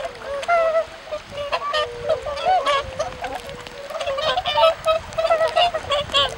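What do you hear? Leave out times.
A flock of whooper swans calling, many overlapping calls one after another.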